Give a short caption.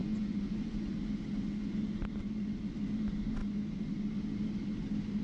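Cabin noise of a Boeing 777-300ER taxiing, its GE90-115B engines at idle thrust: a steady low hum with a faint, constant high whine above it.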